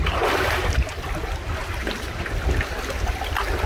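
Feet wading and splashing through shallow water over flat rock, with a burst of sloshing in the first second and a sharp tap about three and a half seconds in.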